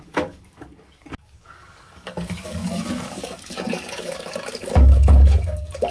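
Siphonic toilet flushing, its water rushing out of the outlet through the plastic insert flange and down the drain pipe, after two sharp clicks of the seat being handled. The water goes down only because the toilet is tilted, which leaves an air gap at the flange; sealed tight, the unvented old drain air-locks and the bowl will not empty. A loud low rumble comes about five seconds in.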